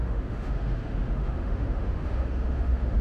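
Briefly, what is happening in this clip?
City street traffic: a steady roadway hum with the engines of cars, vans and trucks passing on the adjoining road, rising and falling as each one goes by.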